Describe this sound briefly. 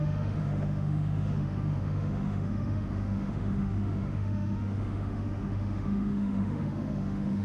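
Tohatsu outboard motor running under way at a steady cruising pace, its drone shifting slightly in pitch now and then, over water and wind noise.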